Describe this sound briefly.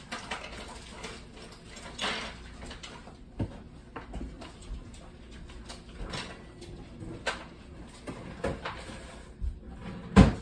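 Scattered light knocks and clicks of household objects being handled and set down.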